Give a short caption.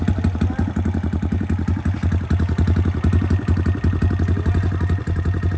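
Honda Monkey 125's single-cylinder four-stroke engine idling through an aftermarket LeoVince slip-on exhaust.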